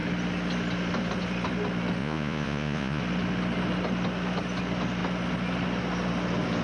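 Miniature railway train running along its track, heard from an open passenger carriage: a steady engine hum with scattered faint clicks from the wheels and track.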